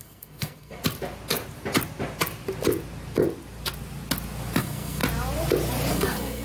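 Wooden pestle pounding chopped raw fruit and cassava in a large mortar, a steady run of thuds about twice a second.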